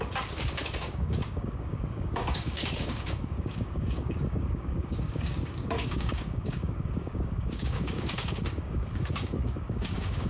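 Young Steller's jay bathing in a bowl of water: about six short bouts of splashing and wing-fluttering, over a steady low hum.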